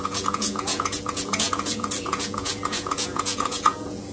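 Chips rattling and clacking in a shaken air fryer basket, in quick even strokes about five a second that stop about four seconds in. A sharp knock comes right at the end.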